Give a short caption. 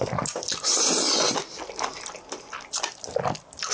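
Close-up eating sounds: a man slurping noodles in several long, loud, airy slurps, with wet chewing and small mouth clicks in between.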